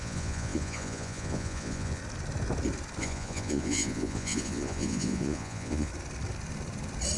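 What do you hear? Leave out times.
Wind buffeting the microphone, with water rushing along the hull of a catboat under sail.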